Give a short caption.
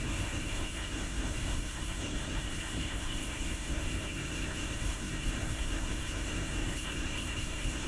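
BMW E46 330d's 3.0-litre straight-six turbodiesel, de-catted with the centre silencer removed so only the rear box remains, cold-started.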